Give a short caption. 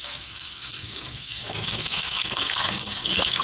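Kitchen tap running into a bowl of rice as it is rinsed, water splashing in the bowl.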